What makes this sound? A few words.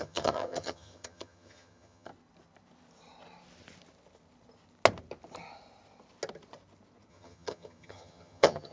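door panel clip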